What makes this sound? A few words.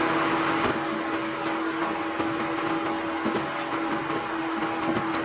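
stirring pan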